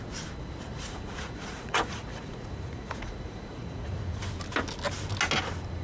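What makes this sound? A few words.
rag wiping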